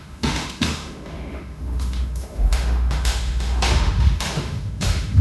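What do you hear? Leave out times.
Handling noise and footsteps from a hand-held camera being moved about: a run of clicks and knocks over a low rumble.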